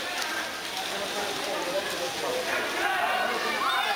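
Water splashing from water polo players swimming in a pool, mixed with voices calling across the pool hall.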